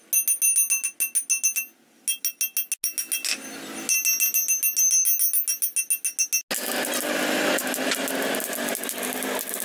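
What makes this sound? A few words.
hammer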